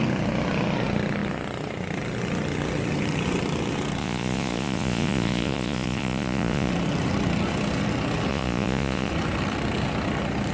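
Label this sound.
race car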